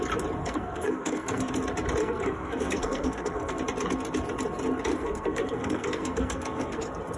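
Sugar glider running in a cage exercise wheel: a fast whirring rattle with quick clicks of its feet, which dies away near the end.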